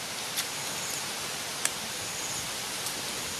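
Steady outdoor hiss of forest ambience, with a short high insect chirp repeating about once a second. A few sharp faint clicks sound over it, the sharpest about two seconds in.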